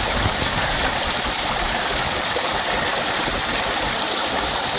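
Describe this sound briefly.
Small artificial waterfall splashing steadily into an otter pool.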